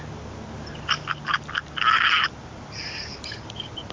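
Excited, breathy whispered laughter in a quick run of short bursts about a second in, then a longer hissing breath or whispered exclamation around two seconds.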